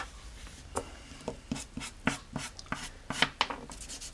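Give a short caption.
Pastel pencil scratching and tapping in short strokes on pastel paper.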